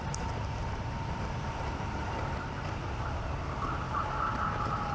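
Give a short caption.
Two-seater go-kart running on track with wind noise on the microphone. Its whine rises and falls with speed through the corners.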